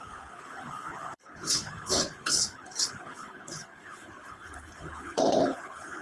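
Stainless-steel spoon clinking and scraping against a steel plate while mixing mashed potato filling. There are several quick clinks about two seconds in and a louder clatter near the end.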